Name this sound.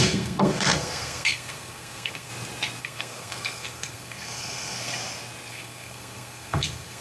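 drill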